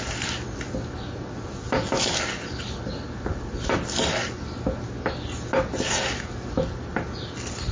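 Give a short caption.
Large knife slicing a grilled steak on a wooden cutting board.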